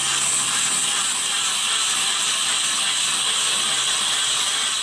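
Electric angle grinder running steadily with a sanding disc pressed against a wooden knife handle: a high motor whine under a continuous sanding rasp.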